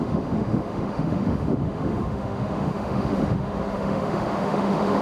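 Chiltern diesel multiple unit approaching on curved track, its engines running with a steady hum under wheel and rail noise, getting louder toward the end.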